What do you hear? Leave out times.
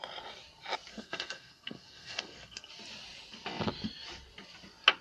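Small clicks, taps and rustles of a circuit board and test-lead wires being handled on a workbench.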